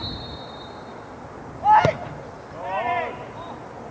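A referee's whistle blows briefly, fading within the first second, then about two seconds in a football is struck hard from a free kick, a single sharp thud and the loudest sound.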